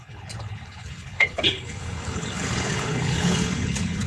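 Light metallic clicks and taps of brake parts being fitted by hand on a rear drum-brake backing plate, the sharpest about one and a half seconds in. Behind them a vehicle's engine noise builds up over the last few seconds.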